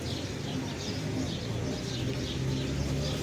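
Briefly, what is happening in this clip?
Small birds chirping over and over above a low, steady hum of traffic.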